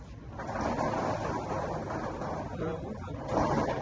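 Indistinct, overlapping voices of a small crowd of people, getting louder about half a second in.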